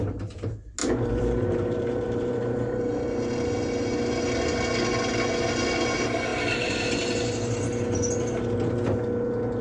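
Benchtop drill press switched on about half a second in, its motor running with a steady hum while the bit drills a hole through a small clamped piece of steel, then switched off shortly before the end.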